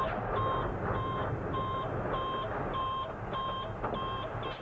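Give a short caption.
Loaded dump truck's diesel engine running with a low rumble that fades as it moves off.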